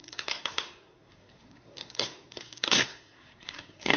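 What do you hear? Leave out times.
Plastic film and paper backing being peeled off a diamond painting canvas: a series of crinkling, crackling tears.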